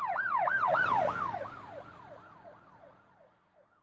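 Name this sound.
siren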